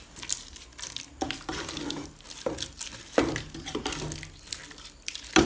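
A spatula stirring and scraping cooked, mashed jackfruit in an aluminium pot: irregular scrapes and knocks against the pot, a few a second, with a louder knock near the end.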